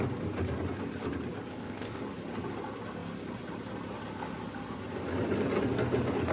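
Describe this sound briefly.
GENOX GCV600 combo shredder-granulator running with a steady motor hum.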